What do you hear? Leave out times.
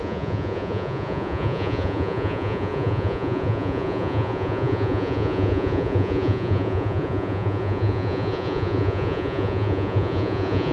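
Diesel-electric locomotives of a freight train running under power.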